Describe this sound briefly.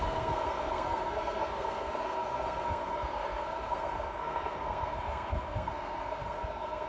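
Electric train running on the line, its traction equipment giving a steady whine of several tones over a rumble that slowly fades.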